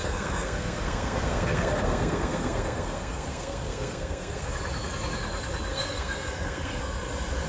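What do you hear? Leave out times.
A train running past on the rails, with steady high-pitched wheel squeal and clatter from the wheels over the track.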